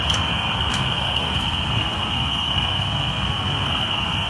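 Crickets chirring in a steady, unbroken high chorus, with a few faint clicks.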